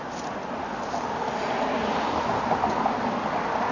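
Steady outdoor background noise like distant road traffic, with a few faint clicks.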